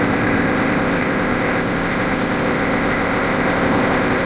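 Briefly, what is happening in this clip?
Model flying wing's motor and propeller running steadily on its onboard camera microphone.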